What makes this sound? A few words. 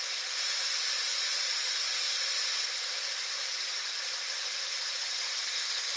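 hiss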